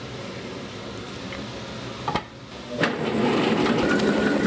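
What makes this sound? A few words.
kneading machine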